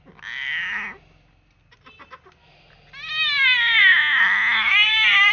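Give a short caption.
Mother cat in labour crying.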